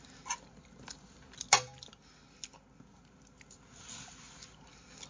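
Metal spoon clinking and scraping against a wok while scooping fried rice: a few sharp clinks, the loudest about one and a half seconds in with a short metallic ring.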